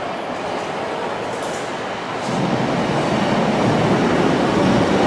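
A diesel multiple unit train pulling slowly into the platform, its engine and wheel noise steady at first and growing louder from about two and a half seconds in, under the station's arched roof.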